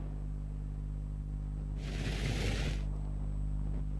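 Steady low electrical hum, with a rush of noise lasting about a second around the middle.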